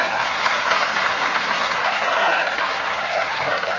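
Football crowd in the stands clapping and applauding, with shouts from the fans mixed in.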